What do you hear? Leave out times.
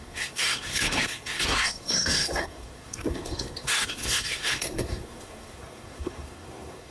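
Steel parts clinking and scraping against each other as a metal mounting disc and plate are handled and fitted together, in several short clattering bursts after a quiet start.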